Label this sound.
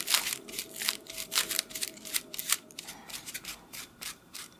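craft handwork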